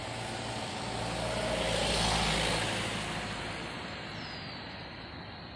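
A motor vehicle passes close by: engine and tyre noise swell to a peak about one and a half seconds in, then fade away.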